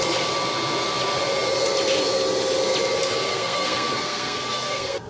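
Vacuum cleaner running steadily with a whine, cut off suddenly about five seconds in.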